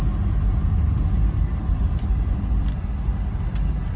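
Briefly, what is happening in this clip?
Steady low rumble of a moving car's engine and tyres on the road.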